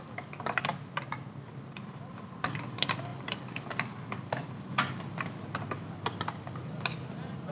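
Field hockey sticks striking balls on an artificial turf pitch: many sharp, irregular clicks, several a second, from players hitting at once.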